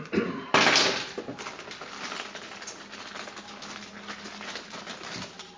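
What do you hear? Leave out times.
Hands rummaging in cardboard toy packaging: cardboard scraping and rustling.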